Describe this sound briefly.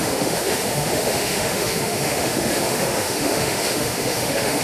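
Small waterfall rushing steadily close to the microphone: an even, unbroken wash of falling water.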